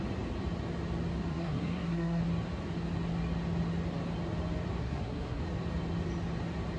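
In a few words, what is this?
subway train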